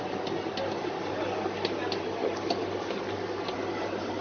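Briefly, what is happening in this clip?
Commercial planetary stand mixer running, its flat beater churning bread dough in a stainless steel bowl: a steady motor hum with scattered light clicks.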